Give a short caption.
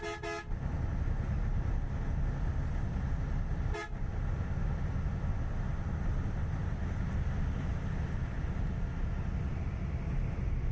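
Steady engine and road rumble of a vehicle driving at speed on a highway.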